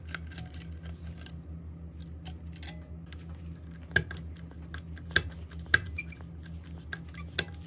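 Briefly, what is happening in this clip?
Precision screwdriver turning small screws on a Mac Pro logic board: a run of light metallic clicks and scrapes.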